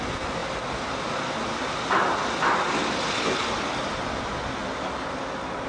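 Steady loud machinery rumble on a ferry's enclosed vehicle deck, with a brief louder surge about two seconds in.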